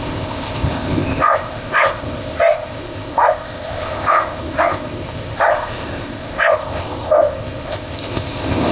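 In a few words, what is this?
dog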